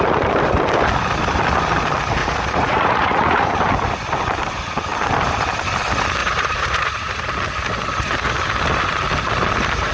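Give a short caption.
Riding in a moving auto-rickshaw: its engine and road noise run steadily, with wind buffeting the microphone and swelling louder a few times.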